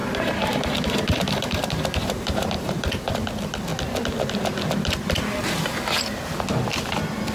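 Metal palette knife dabbing and scraping thick cold wax and oil paint onto a painting panel: a faint run of quick, irregular small taps and scrapes, several a second, with one sharper tap about four and a half seconds in.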